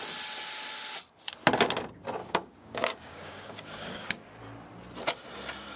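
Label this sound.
drill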